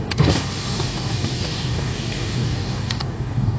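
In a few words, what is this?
power window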